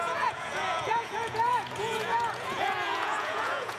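Many voices shouting and talking at once across a large echoing hall, the overlapping calls of a tournament crowd with no single clear speaker.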